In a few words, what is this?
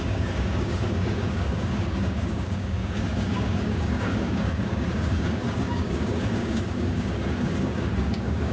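freight train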